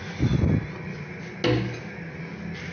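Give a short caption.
Tap water running steadily into a kitchen sink, with about six sharp clatters of steel pots and dishes being handled.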